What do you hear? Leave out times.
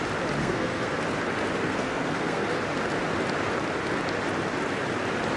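A large audience applauding steadily, dense clapping that holds at an even level without a break.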